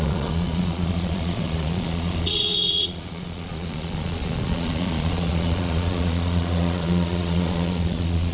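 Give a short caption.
Steady car and traffic rumble on wet roads, heard from inside a moving car.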